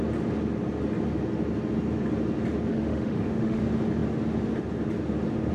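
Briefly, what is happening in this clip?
Heritage diesel locomotive running steadily, with a low, regular throb under a constant engine tone.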